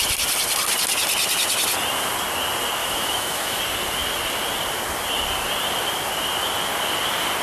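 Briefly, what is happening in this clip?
Wooden hand-drill spindle spun between the palms on a hearth board to raise a friction-fire ember, rubbing and scratching.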